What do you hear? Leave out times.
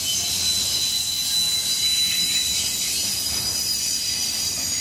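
Freight train of autorack cars rolling past, its steel wheels squealing against the rails in a high, steady squeal over a low rumble from the cars.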